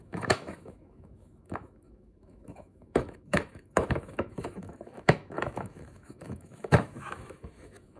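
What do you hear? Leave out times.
A baby's hands slapping and tapping a cardboard toy box with a clear plastic window: irregular sharp taps.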